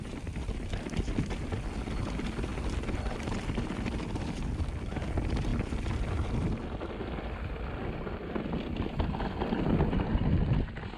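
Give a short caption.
Mountain bike descending a steep, loose, rocky trail: tyres crunching over dirt and rock, with a steady clatter of knocks and rattles from the bike over the chunk.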